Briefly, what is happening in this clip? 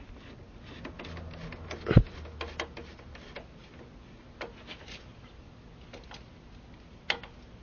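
Cordless drill turning an M6x1.0 tap to cut threads for a mounting bolt, its motor whine rising and falling in pitch as the speed changes.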